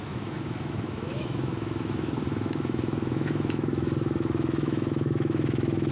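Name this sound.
vehicle engine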